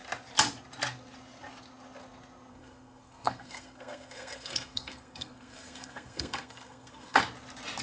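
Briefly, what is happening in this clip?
Irregular clicks, taps and knocks of hands handling parts while a circuit board is fitted back into an old CRT monitor's chassis, over a faint steady hum.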